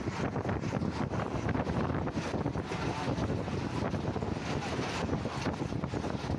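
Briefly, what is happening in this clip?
Express passenger train running at speed: a steady, loud running noise of the moving train, with wind buffeting the microphone.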